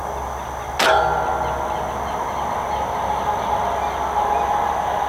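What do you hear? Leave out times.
An airsoft sniper rifle firing a single shot.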